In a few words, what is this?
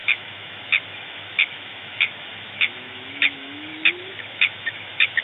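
night chorus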